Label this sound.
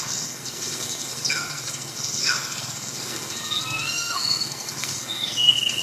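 animal call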